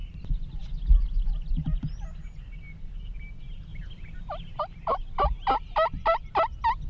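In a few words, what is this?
turkey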